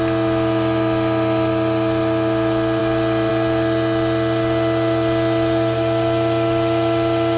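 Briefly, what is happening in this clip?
Mueller centrifugal juicer running at full speed on leafy greens, a steady high motor whine.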